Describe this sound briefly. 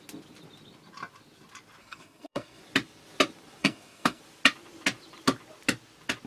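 Hand chopping strokes of a curved, sickle-type blade, each a sharp knock: a few scattered strokes.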